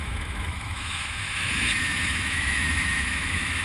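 Wind buffeting a body-worn camera's microphone during parachute canopy flight: a steady low rumble with a rushing hiss that grows slightly louder about halfway through.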